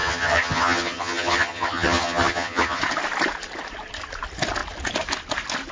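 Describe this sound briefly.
Many live carp flapping and thrashing in shallow water on concrete, making irregular wet slaps and splashes over a steady trickle of water.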